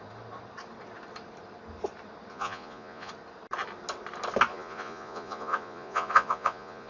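Small plastic-and-metal clicks and wire rustling as crimped spade connectors are pushed onto the terminals of an espresso machine's control board. The clicks are scattered, with a denser run of them near the end.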